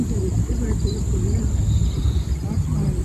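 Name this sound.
frog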